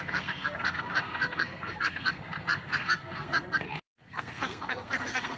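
A flock of domestic ducks quacking in quick short calls, several a second. The sound cuts out for a moment about three and a half seconds in.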